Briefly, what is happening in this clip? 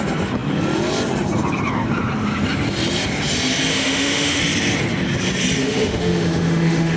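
Several drift cars sliding through a turn one after another, their engines revving hard, rising and falling in pitch over one another, with tyres squealing.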